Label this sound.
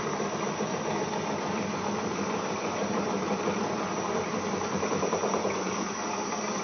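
washing machine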